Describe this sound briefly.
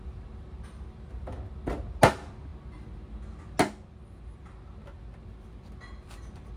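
Clear plastic trim beading being pressed onto the edge of a Vespa LX legshield: scattered sharp clicks and snaps at irregular intervals.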